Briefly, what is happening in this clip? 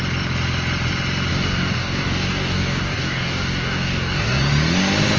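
2014 BMW S1000RR's inline-four engine idling steadily through an Akrapovic exhaust.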